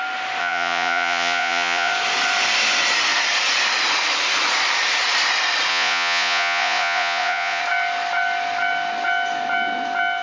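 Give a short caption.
A train passing over a level crossing, its running noise steady throughout.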